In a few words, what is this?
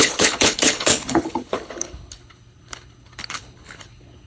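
airsoft pistol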